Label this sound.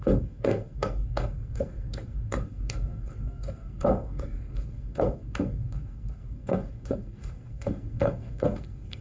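spatula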